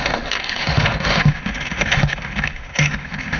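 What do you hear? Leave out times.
Rustling, scraping and clicking right at the microphone, with a low rumble underneath: handling noise from the camera among dry twigs.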